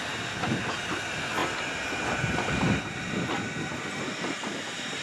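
Baldwin 2-10-0 steam locomotive working past with a passenger train: irregular exhaust chuffs and hissing steam over the clatter of its wheels, loudest about three seconds in.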